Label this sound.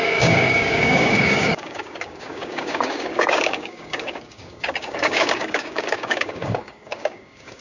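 filter press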